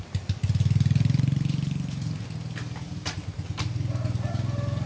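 Small petrol engine of a motorized disinfectant sprayer running steadily, growing louder about a second in, with a few sharp clicks around the middle.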